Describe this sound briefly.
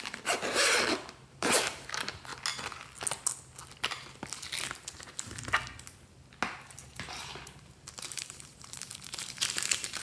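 Thin plastic bags and wrapping crinkling and being torn open by hand, in irregular bursts of crackling and rustling.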